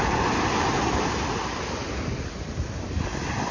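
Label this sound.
ocean waves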